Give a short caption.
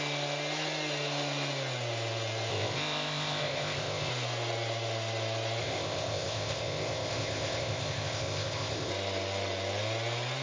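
Two-stroke chainsaw in a small chainsaw mill, ripping a log lengthwise under full load.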